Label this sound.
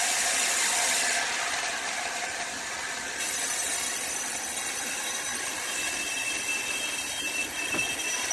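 woodworking machine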